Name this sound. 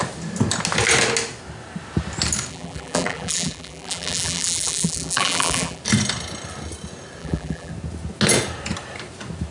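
handling noise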